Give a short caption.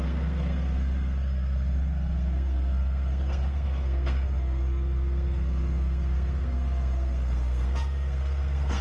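Bobcat S175 skid-steer loader's diesel engine running steadily while the machine moves and works dirt with its bucket.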